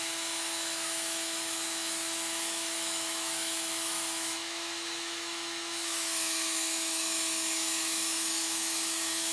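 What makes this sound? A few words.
angle grinder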